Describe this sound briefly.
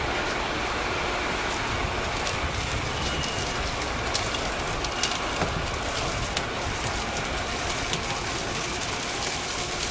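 Hydraulic motor-wrecking press running steadily, its electric motor and hydraulic pump giving a steady whine, as the ram drives down through an electric motor's copper-wound stator to split it in half.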